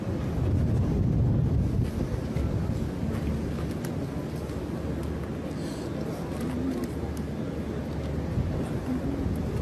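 Wind buffeting the microphone over a steady low engine rumble on an airfield apron, with a strong gust about half a second in.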